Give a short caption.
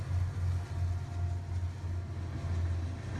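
Freight train rolling past, its car wheels clattering over the rail joints.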